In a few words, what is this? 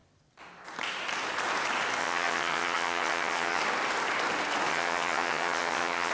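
applause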